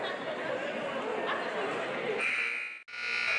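Crowd voices in a gym, then the basketball scoreboard buzzer sounds with a steady high tone about two seconds in; it breaks off for an instant and sounds again, loudest, near the end.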